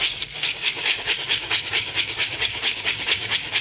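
Loose pigeon feed grain (wheat with mustard, millet and other small seeds) rustling and rattling in a plastic container as it is mixed by hand, a steady rhythmic swish about six or seven times a second.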